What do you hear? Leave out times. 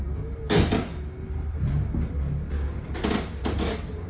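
Manual pallet jack loaded with a large wooden crate being pushed across a box truck's floor: a low rolling rumble broken by several sharp knocks and clunks.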